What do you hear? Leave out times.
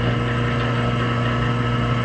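Drill press motor running steadily, spinning a buffing pad pressed against an aluminum frying pan to polish it: a steady low electric hum with a few higher steady tones.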